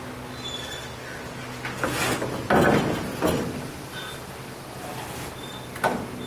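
Wooden 2x4 boards knocking and scraping against a steel evaporator pan and its barrel stove as they are worked under the pan's handles to lift the pan off the fire. A loud clunk comes about two and a half seconds in, with more knocks near the end.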